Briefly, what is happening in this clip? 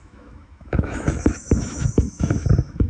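Common marmoset calls: three high, drawn-out whistling calls.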